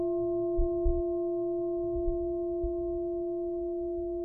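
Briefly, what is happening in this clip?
Singing bowl ringing on after a strike, a steady low hum with a strong higher overtone, slowly fading.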